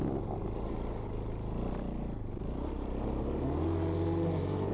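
Enduro motorcycle engine running at close range and being revved, its pitch climbing about three seconds in and dropping again near the end.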